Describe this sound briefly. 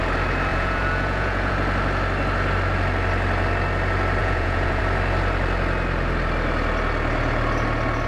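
Massey Ferguson 5600-series tractor's diesel engine running steadily while the tractor drives with its front loader raised.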